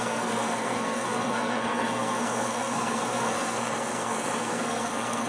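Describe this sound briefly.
Monarch engine lathe running under power, its tool turning a steel rake spindle.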